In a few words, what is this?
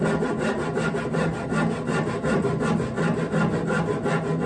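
handsaw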